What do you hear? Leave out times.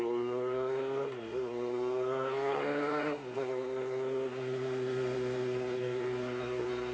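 Kawasaki Z900RS Cafe's inline-four engine running under load on a winding road.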